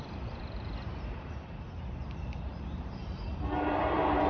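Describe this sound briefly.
CSX freight locomotive approaching with a low rumble.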